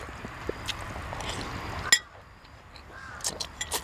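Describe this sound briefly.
Close-up eating sounds: noodles being slurped and chewed, with frequent wet smacks and sharp clicks of a metal fork and spoon against a glass bowl.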